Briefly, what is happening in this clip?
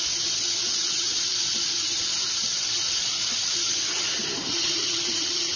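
Steady spray hiss from a mist-coolant nozzle playing on the cutter of a CNC router as it chamfers holes in a 6061 aluminium plate, with a faint steady hum from the spindle underneath.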